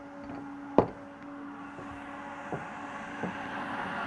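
A single sharp knock about a second in, likely the glass oil bottle being set down on a shelf, over a faint steady hum. A soft hiss builds toward the end.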